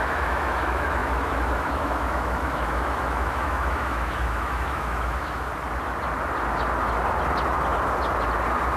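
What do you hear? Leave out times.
A train running at a distance.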